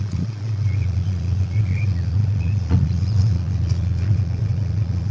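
Car engine running at low speed, a steady low hum, with a few faint high chirps between a half and two and a half seconds in.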